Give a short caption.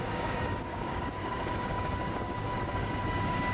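Sikorsky CH-53K King Stallion helicopter in flight: steady rotor and turboshaft engine noise with a high, steady turbine whine. The sound shifts character a few times.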